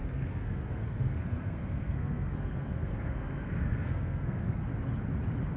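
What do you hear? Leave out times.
Steady low rumble of distant traffic.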